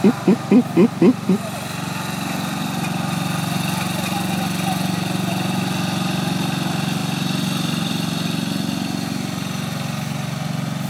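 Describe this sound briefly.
Ride-on lawn mower engine running steadily as the mower drives across the grass.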